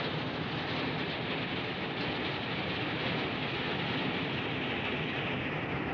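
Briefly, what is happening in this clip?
Heavy rain falling on a truck's cab roof and windscreen, heard from inside the cab as a steady, even hiss.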